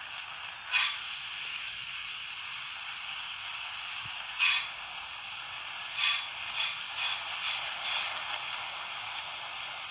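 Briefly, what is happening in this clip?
Compressed air escaping through the porous weld of an OMC stern drive lower unit's bearing retainer and bubbling up through the liquid in its bore.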